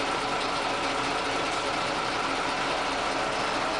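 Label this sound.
bus engine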